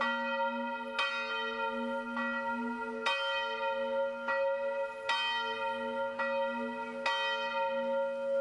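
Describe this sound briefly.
Swinging church bells, a ring of five tuned to a diatonic scale on E-flat, pealing together.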